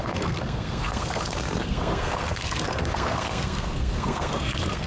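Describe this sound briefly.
Wind noise on the microphone, with scattered rustling and scuffing from footsteps and carried fishing gear.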